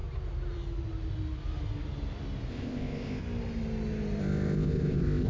Scarborough District, UK - Motorcycle Road Racing 2016 ... Gold Cup ...
Sidecar practice ... Mere Hairpin ... Oliver's Mount ... Scarborough ... open lavalier mics clipped to baseball cap ...